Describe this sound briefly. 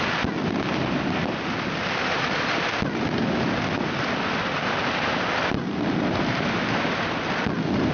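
Fireworks and firecrackers going off.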